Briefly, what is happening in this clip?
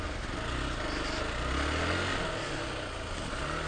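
Motorcycle engine running under way on an off-road trail, its pitch rising and falling as the revs change, over a heavy steady rumble.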